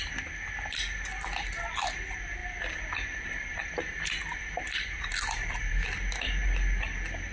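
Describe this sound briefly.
Close-up chewing of fried wood larvae and rice.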